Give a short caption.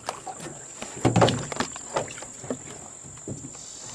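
A few knocks and clatters in a small boat as a small snapping turtle, just taken off a trot line, is handled aboard.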